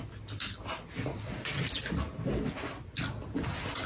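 Close-miked eating: soft wet chewing, lip smacks and clicky mouth sounds, with shrimp being peeled by hand. One louder, duller thump comes a little past halfway.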